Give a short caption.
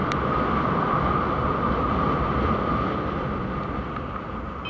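Motorcycle riding at speed: steady wind rush and engine noise.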